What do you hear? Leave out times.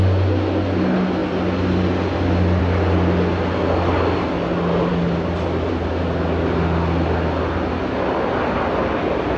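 Aircraft engines running.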